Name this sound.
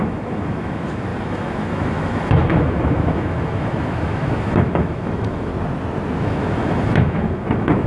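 fireworks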